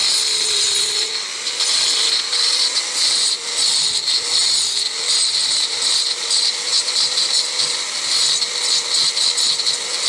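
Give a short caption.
Angle grinder cutting a groove into a concrete hollow-block wall to chase a channel for electrical wiring. The motor runs steadily with a constant tone under a loud cutting noise that rises and falls as it works.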